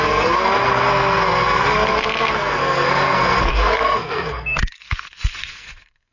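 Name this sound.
quadcopter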